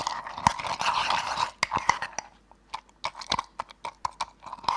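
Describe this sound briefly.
Metal teaspoon handled close to the microphone.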